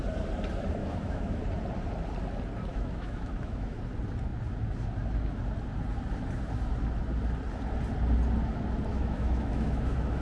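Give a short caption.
Steady city street ambience: a continuous low traffic rumble with general urban noise and no single event standing out.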